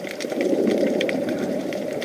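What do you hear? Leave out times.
Underwater sound picked up by an action camera in its waterproof housing.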